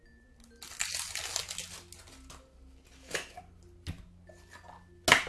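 Slime being squeezed and pulled by hand, giving crackly, crinkly noise: a long rush about half a second in, a short crackle past the middle and a sharp, loud crackling snap near the end.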